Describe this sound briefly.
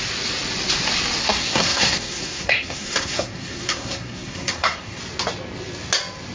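Fried rice frying in a wok over a gas burner.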